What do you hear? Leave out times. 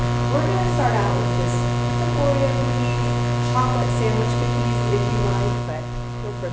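Steady electrical mains hum with a buzzing edge on the audio feed, with faint talking underneath.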